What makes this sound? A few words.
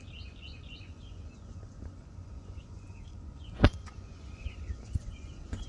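birds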